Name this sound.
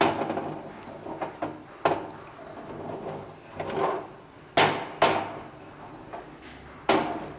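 tawa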